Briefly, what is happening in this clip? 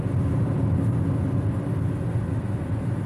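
Steady road and engine rumble of a car driving at speed, heard from inside the cabin.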